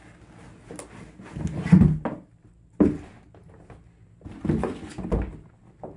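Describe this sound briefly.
Cardboard packaging being handled: irregular rustling, scraping and clicking as a large tool set box is pulled from its shipping carton.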